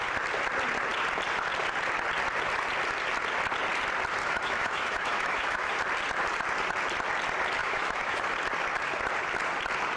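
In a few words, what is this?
audience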